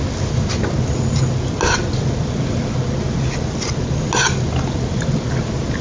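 Two short, crisp snaps of a small carving knife cutting through raw zucchini, about two and a half seconds apart, over a faint low hum.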